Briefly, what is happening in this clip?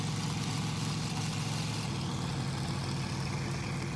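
A 757-cubic-inch radial aircraft engine in a custom pickup truck idling steadily.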